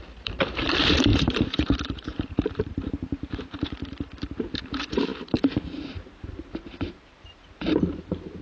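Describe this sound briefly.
Handling noise: rustling and scattered clicks as the camera is moved through moss, grass and low branches.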